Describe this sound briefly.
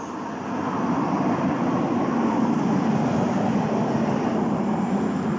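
Class C11 steam tank locomotive pulling out.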